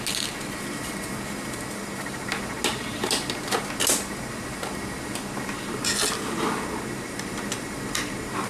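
Cables and a power adapter's plug being handled on a desk: scattered light clicks, taps and rustles, the sharpest click about four seconds in.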